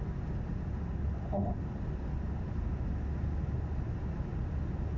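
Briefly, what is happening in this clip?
Steady low rumble of a car's road and engine noise heard inside the cabin while driving at highway speed.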